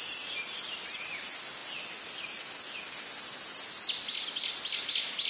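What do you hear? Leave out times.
Outdoor night ambience.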